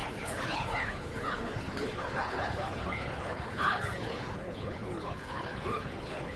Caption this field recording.
Kids playing, people talking, distant, dog barking distant, car passes by.